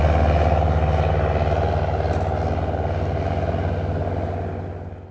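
Reims-Cessna F172P Skyhawk's four-cylinder Lycoming engine and propeller running at takeoff power as it climbs away, a steady drone that slowly fades, then fades out to silence near the end.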